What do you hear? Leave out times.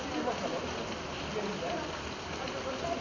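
Indistinct voices of several people talking at a distance over a steady background hiss.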